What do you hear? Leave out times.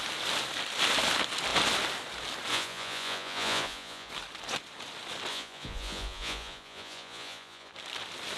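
Nylon camping gear rustling and crinkling as it is pulled out and shaken open by hand.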